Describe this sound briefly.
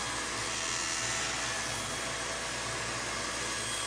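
Automatic circular-saw notching machine running with a steady whir as the blade cuts slots into a wooden workpiece.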